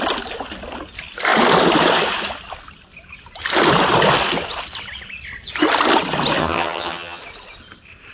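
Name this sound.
paddle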